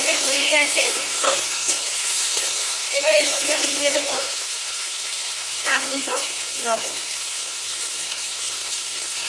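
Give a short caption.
Eggplant, tomato and onion sizzling in hot oil in a kadai, stirred and scraped with a metal spatula. Several short wavering pitched sounds come and go over the sizzle in the first two-thirds.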